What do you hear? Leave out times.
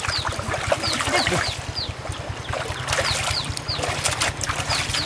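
Small petrol water-pump engine running steadily, with splashing in shallow muddy water as catfish are grabbed by hand. A bird repeats runs of short high chirps.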